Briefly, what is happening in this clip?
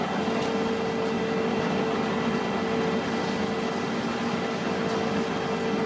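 Engine of a farm vehicle running steadily while driving.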